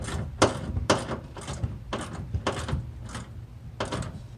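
Hand ratchet being worked back and forth to tighten a radiator mounting bolt: a run of short clicking strokes, about two a second, spacing out near the end.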